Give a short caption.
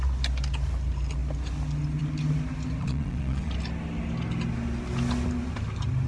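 A person chewing a mouthful of roast beef sandwich with the mouth closed, with small wet mouth clicks scattered through, over a low rumble.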